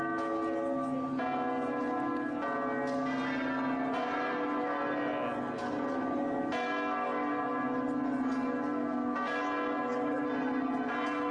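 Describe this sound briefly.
The full peal (plenum) of Prato Cathedral's bells: all the bells swinging and striking together in a continuous, loud clangour of overlapping strokes at several pitches.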